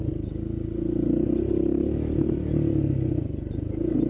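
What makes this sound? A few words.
motorcycle engine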